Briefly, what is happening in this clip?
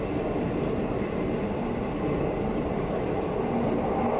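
Electric passenger train running at speed, heard from on board: the steady noise of wheels on rails.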